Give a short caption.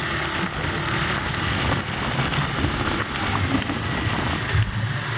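Motorcycle riding along a rough gravel road: the engine runs steadily under wind and tyre rumble, with a few jolts from the uneven surface.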